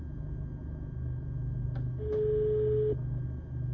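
Telephone ringback tone heard through the car stereo speakers via a Bluetooth aux receiver: one steady tone of about a second, the Italian ring signal that means the called phone is ringing. A faint click comes just before the tone, over a low steady hum.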